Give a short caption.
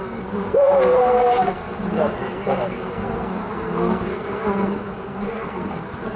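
Honeybees buzzing at a hive entrance: a steady hum of many bees coming and going, with single bees swelling louder as they fly close past the microphone.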